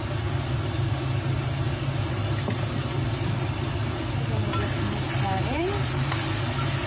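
Ground beef sizzling as it browns in a stainless steel pan, over a steady low hum, with a wooden spoon stirring and scraping through it in the second half and a few light clicks.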